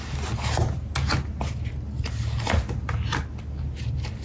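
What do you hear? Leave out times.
Oracle cards being handled and dealt out onto a card spread: a scattering of faint, short card snaps and taps as they are drawn from a hand-held stack and laid down.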